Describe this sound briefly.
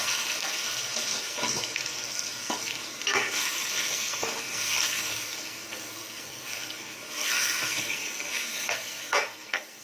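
Marinated chicken sizzling in hot oil in a metal pot while it is stirred with a steel spoon.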